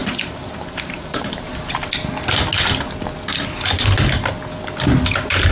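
Computer keyboard typing: short, irregular key clicks, with a few soft low thuds in the last two seconds.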